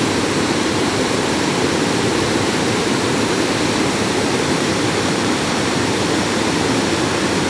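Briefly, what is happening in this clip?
Water pouring steadily over the small stepped travertine cascades of Havasu Creek, a continuous even rush at close range.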